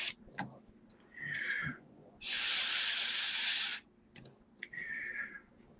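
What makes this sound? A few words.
blowing air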